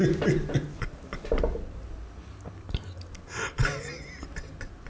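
A man chuckling quietly to himself close to the microphone: short low laughs in the first second, then breathy exhales and small mouth clicks, with one louder breath of laughter a little before the end.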